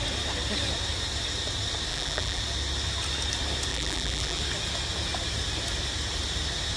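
Steady high-pitched drone of insects, with one short falling chirp just after the start.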